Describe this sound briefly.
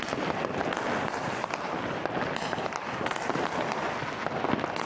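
Fireworks going off continuously: a ground-level firework battery fires shot after shot, with dense crackling and bangs.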